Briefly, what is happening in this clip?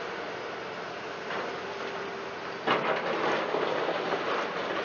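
Hitachi 210 hydraulic excavator running steadily.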